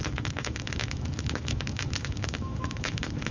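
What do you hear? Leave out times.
Wood campfire crackling.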